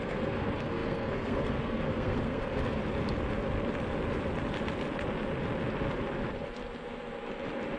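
Xiaomi M365 electric scooter on 8.5-inch tyres riding on asphalt at about 20 km/h: steady tyre and road rumble with wind on the microphone and a faint steady hum. The low rumble eases about six seconds in.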